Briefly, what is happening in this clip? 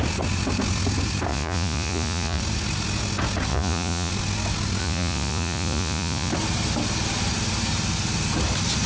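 Hand screwdriver clicking against the set screws and metal plate of a FritsJurgen bottom pivot hinge as the screws are tightened.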